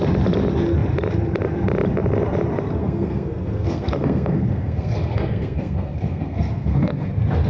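Heritage passenger train rolling along the track, heard from inside the car: a steady rumble with irregular clicks and clacks from the wheels and rails.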